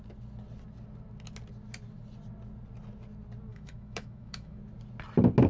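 Sparse light clicks and crackles of paper being handled, then two heavy knocks about five seconds in as a tool is set down on the tabletop.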